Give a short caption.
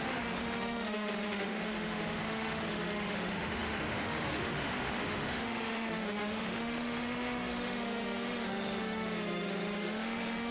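Blade 350 QX3 quadcopter's four brushless motors and propellers running, heard up close from its onboard camera: a loud, steady drone whose pitch wavers with the throttle.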